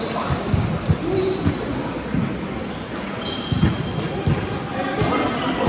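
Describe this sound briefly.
Indoor volleyball being played in a large hall: several sharp hits of the ball, with players' short shouts and calls in between, all carrying a hall echo.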